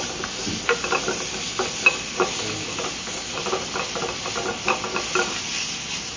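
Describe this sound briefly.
Minced meat sizzling as it browns in a little oil in a nonstick frying pan, with a wooden spatula scraping and knocking against the pan again and again.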